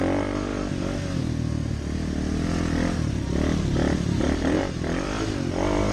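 Pit bike engine revving up and down while riding a dirt trail, its pitch rising and falling every second or so with the throttle.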